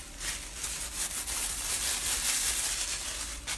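Hand rubbing and brushing across watercolour paper close to the microphone: a steady scuffing hiss that builds after about a second and is strongest in the second half.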